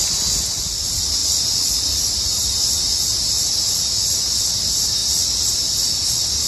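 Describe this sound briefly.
Steady, high-pitched insect chorus, such as crickets, over a low rumble of wind on the microphone.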